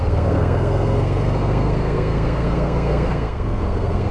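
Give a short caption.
Harley-Davidson V-twin engine pulling under way.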